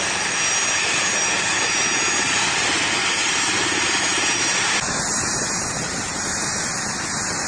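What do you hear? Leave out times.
An A-10C Thunderbolt II's twin TF34 turbofan engines running on the ground, a steady jet whine and rush; the engines are kept running during an integrated combat turn. The sound changes abruptly several times.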